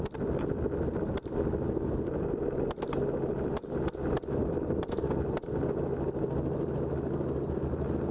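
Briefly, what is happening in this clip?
Helicopter running in flight: a steady, loud engine-and-rotor drone with several steady low tones.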